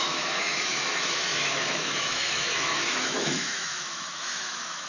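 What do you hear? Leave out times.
Cordless drill running steadily as it mixes two-part expanding foam in a container.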